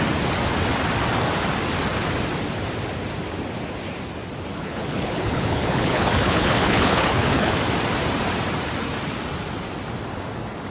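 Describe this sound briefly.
Sea waves washing on a shore.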